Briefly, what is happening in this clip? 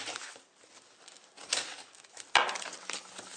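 A kitchen knife sawing through a tape-wrapped package, with knocks as the knife and package are set down on a wooden tabletop and rustling of the packaging.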